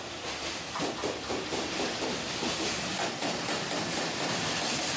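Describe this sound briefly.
A JR Freight container train running in along the platform: the wheels of the Koki container wagons clatter steadily over the rail joints as the cars roll past.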